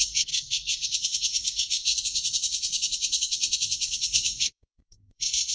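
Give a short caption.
Cucak jenggot bulbul singing.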